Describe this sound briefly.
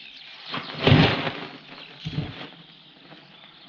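Small birds chirping steadily in the background.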